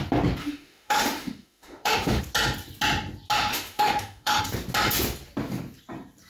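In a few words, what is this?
tool on concrete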